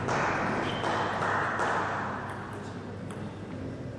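A few light clicks of a celluloid table tennis ball bounced on the table before a serve, one with a brief high ping about a second in, over murmuring spectators in a large hall; the murmur fades after about two seconds.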